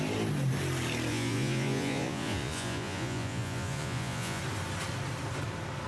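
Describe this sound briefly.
Electric sugarcane juice press running with a steady low hum as it crushes cane.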